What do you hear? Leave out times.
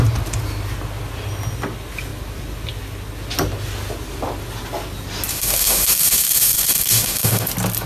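Stuffed msemen dough frying in oil on a hot griddle pan.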